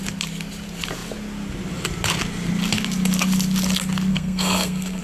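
Cardboard packaging being handled and opened: crinkling, rustling and tearing with scattered sharp clicks. A steady low hum runs underneath and grows a little louder about three seconds in.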